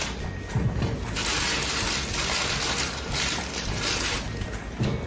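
Plastic bag of small red potatoes rustling and crinkling as it is handled, with a pot of water at a rolling boil bubbling under it.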